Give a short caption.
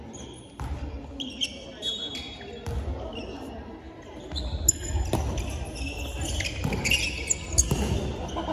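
Dodgeball play on a wooden gym floor: the ball smacking against players and bouncing off the boards several times, mixed with players' voices calling out, all echoing in the large hall.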